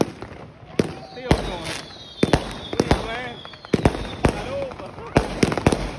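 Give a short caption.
Aerial fireworks going off in quick succession, with many sharp bangs and crackles overlapping throughout.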